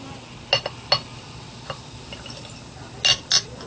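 Soda poured from a glass bottle into a drinking glass, with sharp glass clinks a little under a second in, just after a second, and twice near the end as the bottle taps the glass.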